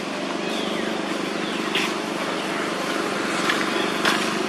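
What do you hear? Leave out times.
Steady low mechanical hum, like an engine running at a distance.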